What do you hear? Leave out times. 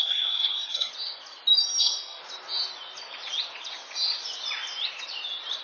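A chorus of several songbirds: many short chirps, whistled notes and fast trills overlapping one another, over a faint steady hiss.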